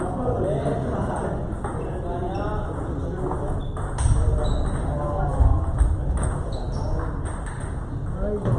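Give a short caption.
Table tennis balls clicking off paddles and tables in rallies on several tables, under people's voices talking.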